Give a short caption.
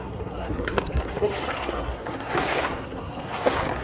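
Feet in flip-flops wading through shallow, moving floodwater, splashing with each step, over the steady rush of the flowing water.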